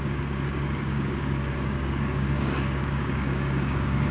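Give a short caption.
New Holland T7 270 tractor's six-cylinder diesel engine working steadily under load as it pulls a reversible plough, growing louder as it approaches.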